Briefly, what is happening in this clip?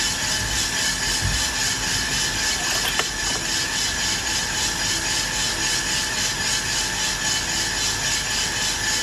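Aillio Bullet R1 V2 coffee roaster running mid-roast: a steady mechanical whir of its rotating drum and fans with a batch of beans in the drum.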